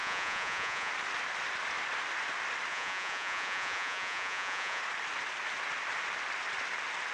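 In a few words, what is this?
applause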